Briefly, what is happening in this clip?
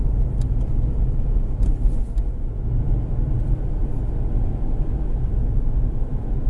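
Mazda RX-8 driving through town: a steady low rumble of engine and road noise.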